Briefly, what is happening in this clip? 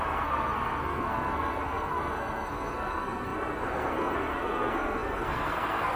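Arriving jet airliner's engines.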